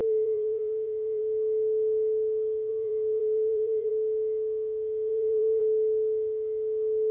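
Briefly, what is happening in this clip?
Singing bowl sustaining one steady, pure note.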